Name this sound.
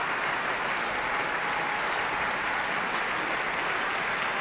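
applause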